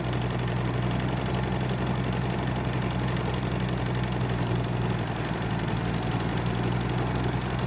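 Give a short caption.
A motor grader's diesel engine running steadily as it blades and spreads a gravel road base.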